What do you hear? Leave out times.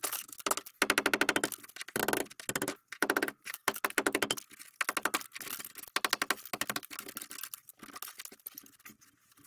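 A power chisel or hammer drill hammering into brick in stuttering bursts, cutting out the back half of the brick behind a lintel.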